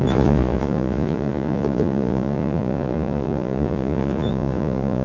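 Iveco truck's diesel engine running under way, heard from inside the cab as a steady low hum with road noise and a couple of faint clicks.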